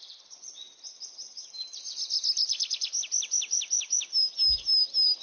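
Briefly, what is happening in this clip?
Songbirds singing in two loud spells of rapid, repeated trilled notes over a steady high insect buzz.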